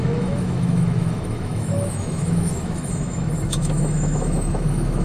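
Steady low engine hum and road noise heard inside a vehicle's cab while it moves slowly in traffic, with a single short click about three and a half seconds in.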